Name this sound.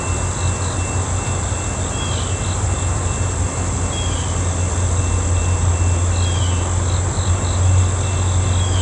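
train horn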